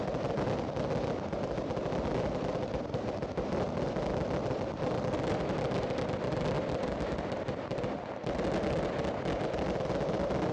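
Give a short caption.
Consumer fireworks (category 2 cakes and T2 single shots) firing in a dense, unbroken barrage.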